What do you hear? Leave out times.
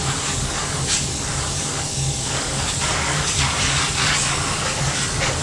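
Airbrush blowing a steady hiss of air over a freshly painted lure to dry the paint.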